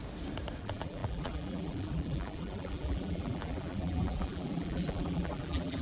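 Wind buffeting the microphone, a steady low rumble, with a few light clicks in the first second and a half.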